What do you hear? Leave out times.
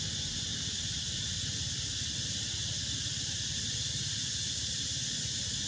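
Steady outdoor ambience: an even high-pitched hiss over a low rumble, with no animal calls or sudden sounds.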